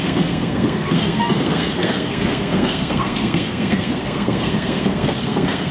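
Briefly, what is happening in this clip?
Container flat wagons of a long freight train rolling past at speed: a steady, loud rumble with repeated clickety-clack of the wheels over rail joints.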